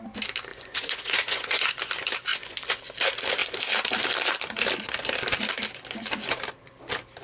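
Wrapper of a baseball card pack being torn open and pulled apart by hand: a dense, irregular crackle of tearing and crinkling that dies down near the end.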